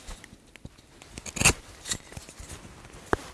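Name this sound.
knife whittling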